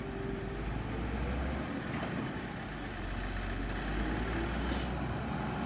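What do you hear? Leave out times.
Dresser motor grader's diesel engine running under load while it grades dirt, its pitch shifting as the load changes, with a few short sharp clicks.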